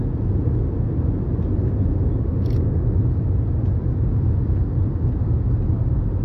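Airbus A319 cabin noise: the steady low rumble of its CFM56 engines and airflow heard from a window seat. A brief faint click about two and a half seconds in.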